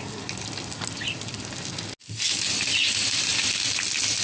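Cut okra (bhindi) frying in hot oil on a flat tawa griddle: a crackling sizzle that is faint for the first two seconds, then, after a brief gap, comes back louder and denser.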